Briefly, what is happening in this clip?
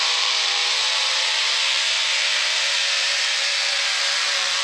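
Supercharged engines of super modified two-wheel-drive pulling trucks running at full throttle under load as they drag the weight sled.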